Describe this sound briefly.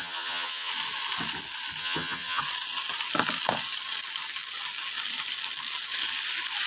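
Egg and onions sizzling in hot oil in a wok over a gas flame: a steady hiss with scattered crackles and pops, and now and then the scrape of a spatula in the pan.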